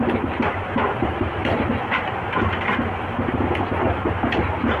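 Spiced curry gravy simmering in an aluminium kadhai, with many irregular small pops and clicks as stuffed parwal (pointed gourds) are set into it by hand.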